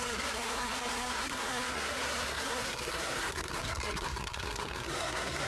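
IAME X30 125cc two-stroke kart engine running at racing speed, heard from a camera on the kart under a steady rush of wind noise. The engine note steps down about two and a half seconds in.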